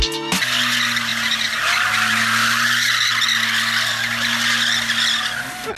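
A small kei pickup truck spinning donuts on asphalt: its engine held at steady revs under a continuous tyre skid that stops about five and a half seconds in. A deep rumble starts just before the end.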